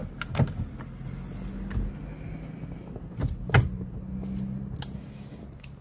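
Scattered clicks and knocks of steering-wheel parts and wiring being handled and fitted by hand, the loudest pair a little past the middle, over a steady low hum.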